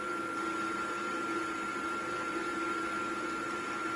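Milling machine spindle running steadily, a constant high whine over a lower hum, as a chamfering bit turns just above the lug hole of an aluminum wheel before it starts cutting.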